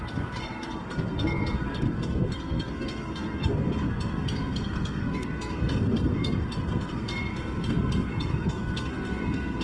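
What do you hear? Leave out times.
Union Pacific diesel freight train approaching, its locomotive engines and wheels rumbling steadily, while a railroad crossing bell dings over and over.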